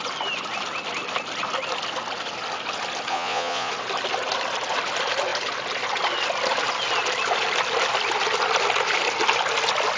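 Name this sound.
pond fountain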